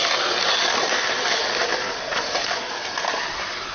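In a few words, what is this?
skatepark wheels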